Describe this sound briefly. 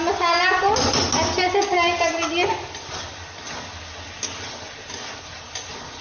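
A steel spatula stirring and scraping chickpeas and potato pieces in an aluminium kadai, with repeated clinks and scrapes against the metal pan.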